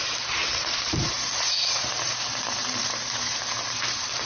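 Sauce-glazed chicken wings sizzling with faint crackles in a hot air fryer basket fresh out of the fryer, with a soft low thump about a second in.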